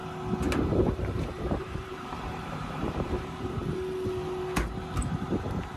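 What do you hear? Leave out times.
Metal service-body compartment doors and latches clicking and clunking as they are handled, over a steady mechanical hum and wind on the microphone.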